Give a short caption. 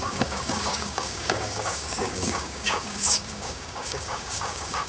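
A Labrador retriever panting after a retrieve, in short quick breaths, with a few scattered clicks.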